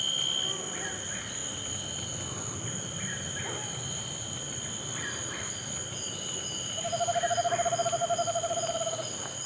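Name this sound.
owl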